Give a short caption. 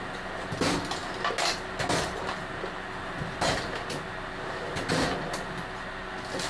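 Scattered knocks and clanks of tools and parts being handled during engine assembly work: about half a dozen separate sharp strikes.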